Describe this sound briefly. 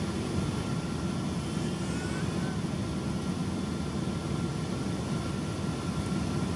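Steady cabin noise of a Boeing 777-200 in flight, heard from a window seat over the wing: the low, even roar of its GE90 turbofan engines and the air rushing past the fuselage, with a faint steady high whine on top.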